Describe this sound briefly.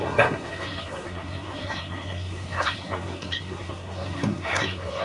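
A flock of desi (Indian country-breed) hens and roosters clucking.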